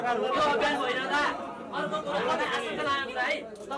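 Several people talking loudly over one another, a jumble of overlapping voices in a crowded room.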